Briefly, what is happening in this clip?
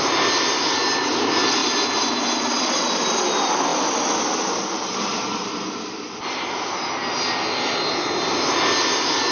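Jet aircraft engine noise, a loud steady rush with a whine that falls in pitch.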